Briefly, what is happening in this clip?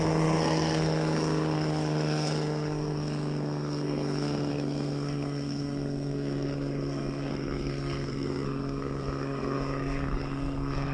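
Helio Courier single-engine propeller plane going to full power for takeoff.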